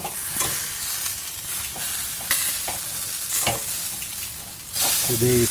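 Venison chops sizzling on a grill: a steady hiss broken by a few sharp crackles.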